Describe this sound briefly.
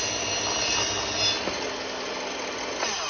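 Makita LS1012 sliding compound miter saw switching on suddenly and running steadily while its blade is lowered through a length of wood in a 45-degree bevel cut.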